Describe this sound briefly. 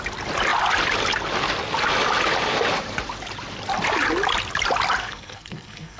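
Water splashing as a kayak is launched and paddled.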